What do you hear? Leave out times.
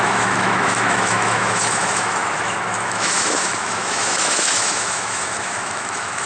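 Hand-digging in rocky soil with a digging tool and gloved hands: scattered scrapes, crunches and sharp clicks of the blade and fingers against dirt and stones.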